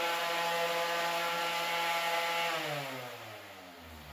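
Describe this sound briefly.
Electric random orbital sander running steadily as it sands the old finish off a wooden tabletop.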